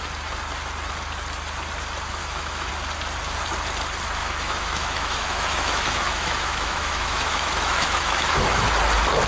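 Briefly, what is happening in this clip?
Steady rain falling, growing heavier.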